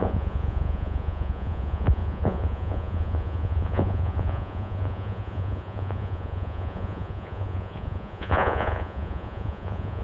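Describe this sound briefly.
Steady low hum and hiss of an old film soundtrack, with scattered faint clicks and knocks.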